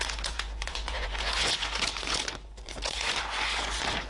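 Translucent protective wrap being peeled and crinkled off a new iPad Air's screen: a run of crackly rustling with a short lull about two and a half seconds in.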